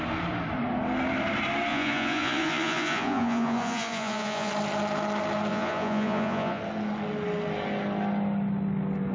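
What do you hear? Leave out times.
Street cars' engines at full throttle down a drag strip, their pitch repeatedly rising and dropping.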